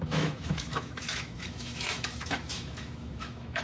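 Scattered light clicks and taps of hard plastic graded-card slabs being handled and set down, about five in all.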